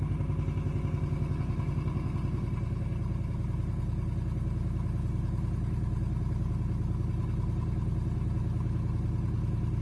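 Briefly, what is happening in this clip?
Ford Mustang GT's 5.0-litre V8 through its stock exhaust, idling high and steady right after a cold start.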